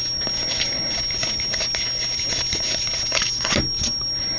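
2015 Bowman Draft chrome baseball cards rustling and sliding against each other as they are flipped through by hand, with faint ticks of card edges and a couple of sharper card taps late on.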